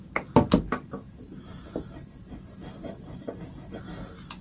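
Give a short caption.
A steel bar rubbed and knocked along the corner of a mitred beech joint to burnish a small gap closed.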